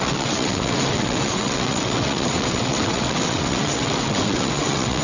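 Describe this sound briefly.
Steady road, tyre and engine noise of a car being driven, heard from inside its cabin: an even low rumble with no distinct events.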